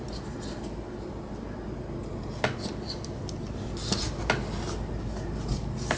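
Plastic parts of a Transformers Generations Wheelie action figure clicking and rubbing as they are turned by hand into robot mode: a handful of sharp, separate clicks over faint room hum.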